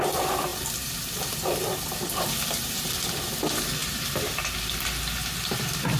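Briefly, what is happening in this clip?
Chopped onions and garlic frying and sizzling in an enamelled casserole pot, stirred with a wooden spoon that knocks and scrapes against the pot now and then.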